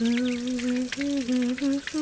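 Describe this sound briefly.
A woman humming a tune in held notes that step up and down, over running shower water splashing on her.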